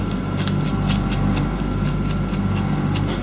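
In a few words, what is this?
paintbrush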